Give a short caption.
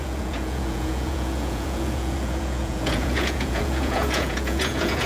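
Komatsu mini excavator's diesel engine running steadily, with scattered knocks and scrapes in the later part.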